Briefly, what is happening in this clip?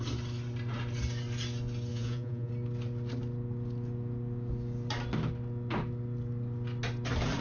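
Long-handled steel fire rake scraping and clanking on the floor of a wood-fired pizza oven as burning logs are pushed around the edge of the fire.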